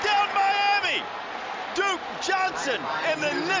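Excited, shouted speech from a man's voice calling the play, with several long raised calls, over steady stadium noise and a few sharp knocks.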